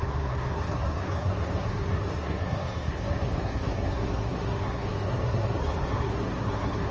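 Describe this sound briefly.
Leyland Titan OPD2/1 bus's six-cylinder diesel engine heard from inside the saloon, pulling under load with a slowly rising note.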